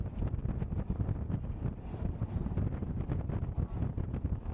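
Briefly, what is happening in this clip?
Local passenger train running at speed: a steady, loud rumble and rapid clatter of wheels on the rails, with wind buffeting the microphone.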